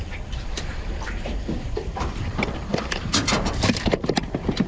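Wind buffeting the microphone as a low, ragged rumble, with scattered sharp clicks and taps that come thickest about three to four and a half seconds in.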